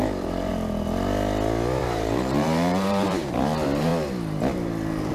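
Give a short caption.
Christini all-wheel-drive Honda CRF250X's four-stroke single-cylinder engine running under load while ridden through snow, its pitch rising and falling repeatedly with the throttle.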